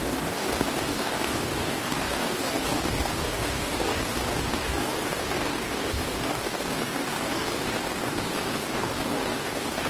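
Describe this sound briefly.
Heavy rain falling steadily, a dense even hiss of drops striking the ground and surfaces.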